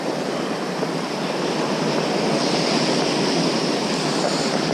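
Small waves washing up on a sandy beach, a steady rushing surf with some wind on the microphone.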